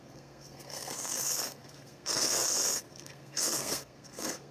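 A person slurping noodles from a cup of spicy broth: a rising slurp about a second in, a longer, louder one in the middle, then three shorter slurps. A low steady hum sits underneath.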